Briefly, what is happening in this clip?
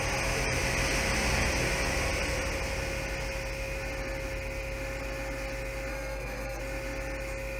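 Steady electrical mains hum.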